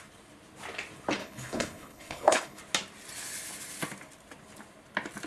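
Kitchen items being handled: a series of light knocks and clinks, the loudest about two and a half seconds in, with a short hiss about a second later.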